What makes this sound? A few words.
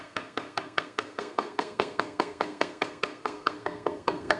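mallet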